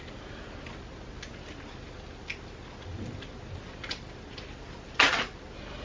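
A new sewing machine needle being taken out of its small plastic case: scattered light clicks and taps, then a short louder rustle about five seconds in and a sharp click just before the end.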